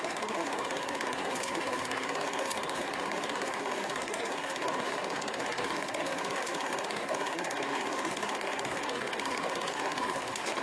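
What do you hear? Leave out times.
Film projector running, a steady rapid mechanical clatter from its motor and film-advance mechanism that holds unchanged throughout.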